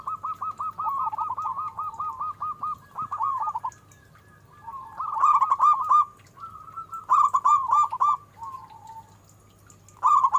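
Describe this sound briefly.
Zebra dove (perkutut) cooing.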